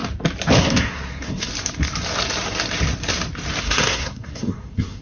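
Paper rustling and crinkling as a burger is pulled out of a Burger King paper bag and handled in its paper wrapper, with a sharp crinkle about half a second in being the loudest.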